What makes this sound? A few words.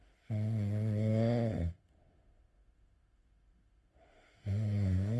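dog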